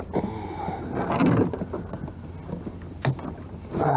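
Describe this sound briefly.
Knocks, clatters and scrapes of hands and fishing gear against a plastic boat hull while a hooked bass is worked free of a snagged limb.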